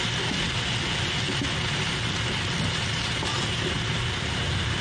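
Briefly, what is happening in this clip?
Marinated beef and enoki mushrooms sizzling steadily in a nonstick frying pan as the sauce bubbles.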